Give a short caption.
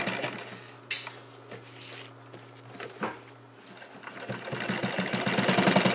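Juki LU-1508NH single-needle walking-foot lockstitch industrial sewing machine stitching through heavy material.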